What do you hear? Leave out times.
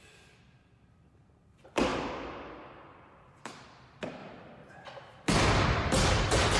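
Sharp, echoing impacts from jerks of a 96 kg barbell with rubber bumper plates.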